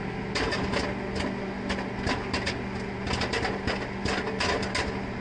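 Popcorn kernels popping in a paper bag inside a running microwave oven: irregular sharp pops, about two or three a second, over the oven's steady hum.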